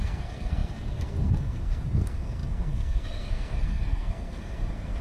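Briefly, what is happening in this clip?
Wind buffeting the camera microphone: a loud, uneven low rumble.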